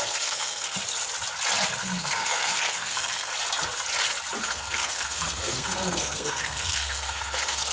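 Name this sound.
running water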